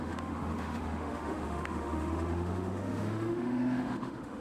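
Audi R8 Spyder's engine running at low revs as the car drives slowly past, a steady low drone that rises slightly in pitch and loudness between about three and four seconds in, then drops away as the car passes.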